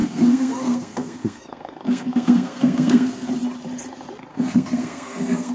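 Small electric gear motors of mini sumo robots whirring in short spurts as they drive and shove each other, with a few light knocks.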